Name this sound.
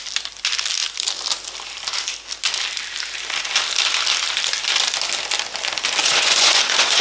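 plastic film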